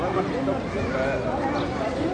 Ambience street
Captation : ZOOMH4n